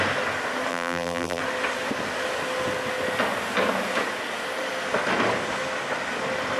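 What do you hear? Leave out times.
Hydraulic excavator's diesel engine and hydraulics running steadily as it swings and loads rock into an articulated dump truck.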